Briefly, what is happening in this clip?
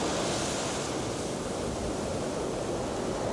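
Recorded sea surf used as the show's soundtrack.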